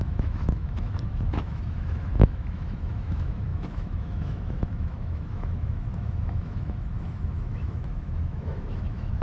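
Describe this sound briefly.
Steady low rumble of wind on the microphone.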